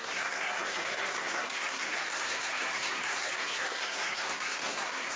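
Audience applauding: many people clapping at once, a dense steady patter.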